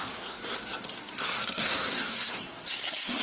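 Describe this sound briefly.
Paper crinkling and rustling as the paper sheet is lifted off a pizza in its cardboard box, with scrapes from the box.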